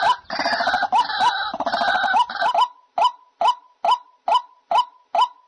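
White-breasted waterhen calling: harsh, overlapping croaking 'ruak ruak' calls for about the first three seconds, then a steady series of single 'kook' notes about twice a second.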